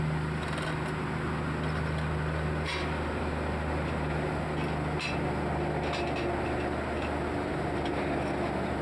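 Ice-fishing gear being handled, giving a few short sharp clinks, about two and a half seconds in and again two seconds later, over a steady low mechanical hum.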